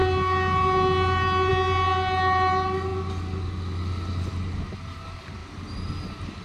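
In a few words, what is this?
train horn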